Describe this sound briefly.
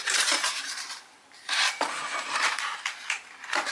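Cardboard box flaps and paper packing rustling and scraping in short bursts as porcelain dishes are unpacked, with light knocks of the porcelain against cardboard and the table.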